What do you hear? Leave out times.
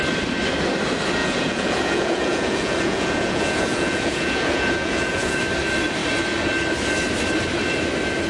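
Freight train rolling past, its cars' wheels clicking over the rails steadily, with several steady high-pitched ringing tones from the wheels and rails.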